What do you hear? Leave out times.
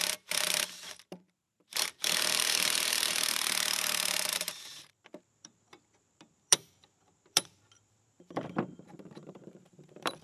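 Hand tools at work on a rusty Manley mechanical floor jack on a wooden bench.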